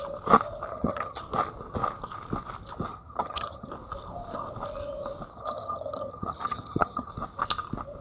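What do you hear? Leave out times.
Close-up chewing and biting: a person eating rice with fish curry by hand, with wet mouth sounds and irregular small crunches.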